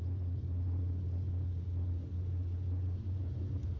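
Loud, steady low rumble of a vehicle in motion.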